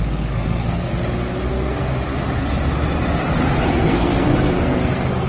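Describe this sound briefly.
Heavy diesel trucks, among them a Hino box truck, running through a highway bend: steady low engine sound.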